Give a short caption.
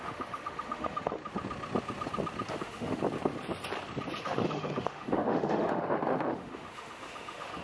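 Cat 420F backhoe's diesel engine idling steadily.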